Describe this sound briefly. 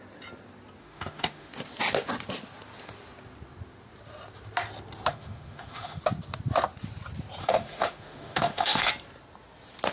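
Irregular metallic clinks, clatter and knocks as old washing-machine hand wringers, painted metal frames with rubber rollers, are picked up, turned over and set down on a hard floor. The knocks come in clusters with short quiet gaps between them.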